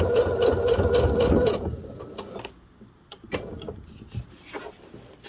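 Domestic sewing machine running fast for free-motion quilting: a steady hum under rapid, even stitch clicks, stopping about one and a half seconds in. After that come only faint rustles and taps as the quilt fabric is handled.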